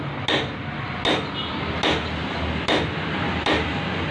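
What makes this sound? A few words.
hammer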